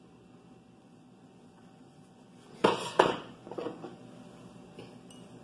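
Tableware being handled on a table: two sharp clinks about two and a half seconds in, then a few softer knocks, as a metal spoon and small glass dishes are set down and picked up.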